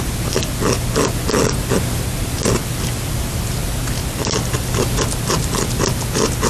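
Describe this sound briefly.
Beaver gnawing into a tree trunk.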